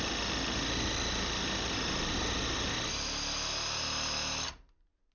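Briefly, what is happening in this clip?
Reciprocating saw running and cutting into a Mora knife's handle of thin over-moulded rubber over hard plastic.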